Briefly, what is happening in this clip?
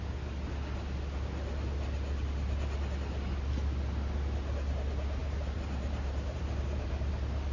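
Colored pencil shading on a coloring-book page, a faint soft scratching of lead on paper.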